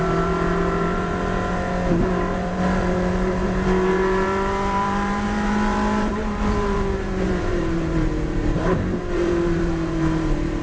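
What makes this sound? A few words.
race car engine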